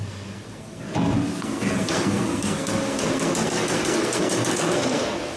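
Schindler Smart 002 elevator doors sliding open at the landing: a sudden mechanical start about a second in, then about four seconds of clattering door-operator running with rapid clicks, ending in a sharp click.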